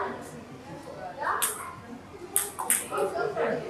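Table tennis ball being struck by bats and bouncing on the table in a short rally: a few sharp clicks, the first about one and a half seconds in and the next ones closer together. Voices murmur in the room underneath.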